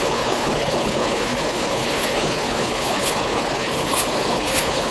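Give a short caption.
Light, rapid scratching in short bursts, several times over, from hand work on the fingernails, over a steady background hum.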